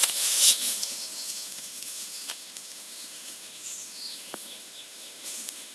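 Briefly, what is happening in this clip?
Grass and undergrowth rustling and swishing as someone moves through it and parts it by hand, with scattered small snaps and crackles.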